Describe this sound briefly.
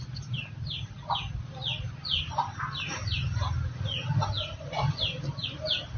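A bird singing faintly: phrases of quick, short, falling chirps repeated over and over, with a few faint clicks.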